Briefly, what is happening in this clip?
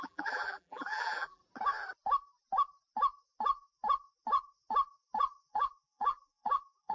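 White-breasted waterhen calling.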